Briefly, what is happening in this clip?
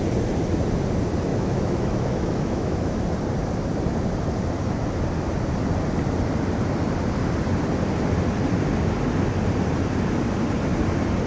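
Mountain stream rushing over rocks and small cascades: a steady, unbroken rush of water.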